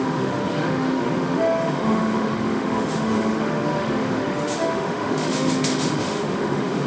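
Steady low rumbling room noise with a faint high steady tone running through it, and a few soft sharp clicks about four to six seconds in.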